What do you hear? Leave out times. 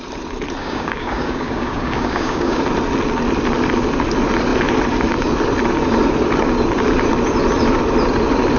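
Electric mountain bike riding noise.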